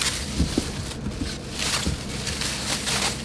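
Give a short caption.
Thin plastic produce bag crinkling and rustling as zucchini are pulled out of it, with a few soft knocks as they are set down on a plastic cutting board.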